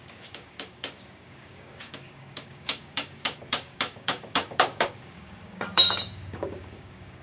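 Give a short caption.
Hammer driving nails into plywood, about a dozen strikes coming quicker and quicker.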